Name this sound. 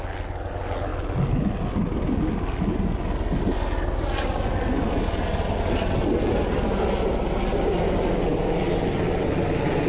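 engine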